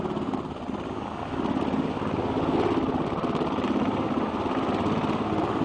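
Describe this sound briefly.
US Coast Guard MH-60 Jayhawk helicopter hovering low over water.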